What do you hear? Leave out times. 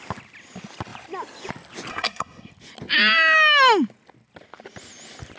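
Rustling and clicks of a phone being handled and carried in the mouth.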